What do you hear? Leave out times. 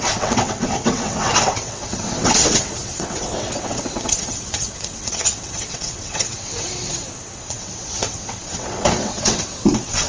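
Trading cards being handled and flipped through by hand while searching a stack: an irregular run of light flicks, taps and rustles.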